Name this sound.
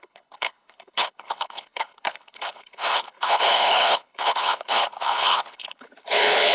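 sewing machine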